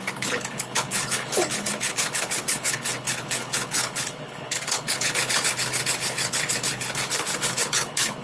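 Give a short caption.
Socket ratchet wrench clicking in quick back-and-forth runs as the cart's axle nuts are tightened.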